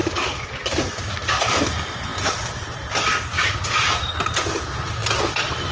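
Broken concrete and rubble being scraped and lifted out of a hole in a floor by hand, irregular scrapes and knocks, over a steady low rumble.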